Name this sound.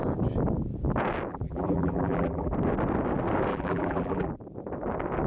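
wind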